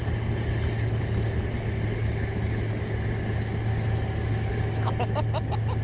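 Honda 150 hp four-stroke outboard motor running steadily at towing speed, a constant low hum over the rush of the boat's wake and wind.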